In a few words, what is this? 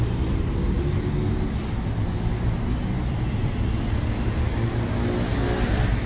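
car engine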